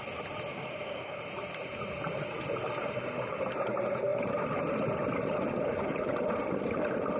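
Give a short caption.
Scuba diver breathing through a regulator underwater.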